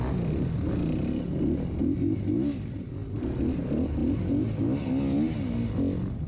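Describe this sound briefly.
Dirt bike engine heard from on the bike, its revs rising and falling constantly as the throttle is worked along a rough trail, with brief dips where the throttle is closed.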